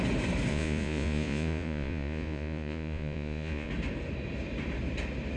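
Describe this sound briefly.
Norfolk Southern freight train's cars, covered hoppers and a gondola, rolling past at steady speed: a loud, continuous noise of steel wheels running on the rails.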